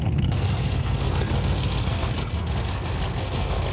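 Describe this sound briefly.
A car engine running with a deep, loud rumble.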